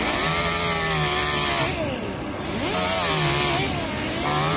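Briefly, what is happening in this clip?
Small right-angle grinder with an abrasive disc whining in about six bursts, its pitch dropping each time the disc bites into the painted steel rail and rising again as it eases off, grinding the paint back to bare metal.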